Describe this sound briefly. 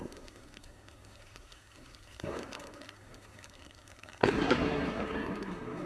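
Aerial firework shells bursting.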